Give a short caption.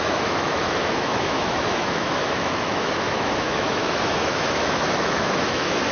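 Water pouring over a low dam spillway: a steady, even rush of noise.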